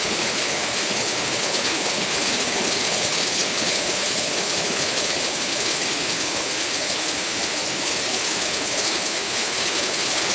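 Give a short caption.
Large diamond saw blade of a WANLONG QSQ-2200/2500 stone block cutting machine running through a stone block under water spray.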